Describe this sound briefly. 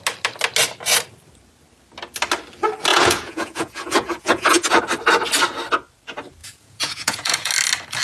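Hard plastic toy parts handled by gloved hands and set down on a tabletop: scattered sharp clicks and knocks.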